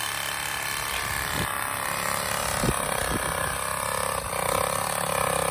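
A small cordless power tool running steadily with a constant whine as it cuts low in a dirt trench, with a few sharp knocks in the first half.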